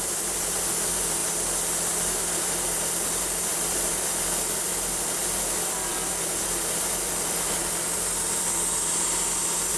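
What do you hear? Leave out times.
Class 158 diesel multiple units idling at a station platform, a steady engine hum.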